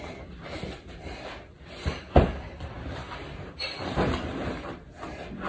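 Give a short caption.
A folding vinyl panel exercise mat being unfolded and laid down on the floor: rustling and handling noise with a few soft thuds.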